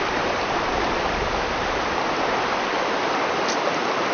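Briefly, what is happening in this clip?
Steady rush of a clear, boulder-strewn river running over shallow riffles.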